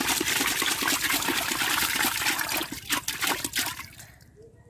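Water and wet mud splashing and squelching in a narrow hole in the ground as a bare arm works inside it, feeling for fish. It is a dense, crackling wet noise that stops about four seconds in.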